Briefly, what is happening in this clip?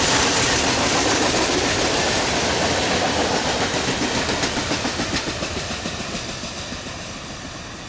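Norfolk Southern freight train of loaded coal hopper cars rolling past close by: a loud, steady rumble of car wheels on the rails.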